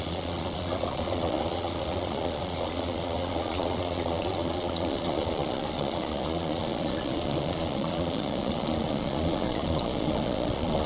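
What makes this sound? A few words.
thunderstorm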